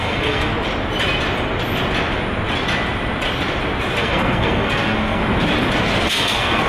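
Car body-shop assembly line: a steady mechanical hum with scattered short clicks and clanks from the welding robots and their clamps, and one louder sudden burst about six seconds in.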